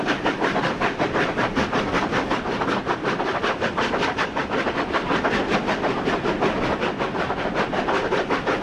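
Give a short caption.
Double-headed steam locomotives 3016 and 3642 working hard with a fast, steady exhaust beat, heard from an open carriage window together with the carriage wheels clicking over the rails.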